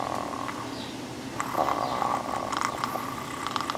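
A man's drawn-out, strained, high-pitched vocal sound held on one pitch. It fades about half a second in and rises again after about a second and a half, with a few small clicks near the end.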